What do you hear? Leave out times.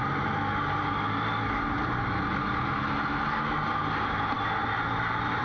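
Motorcycle engine running at low revs in slow traffic, picked up from the rider's position.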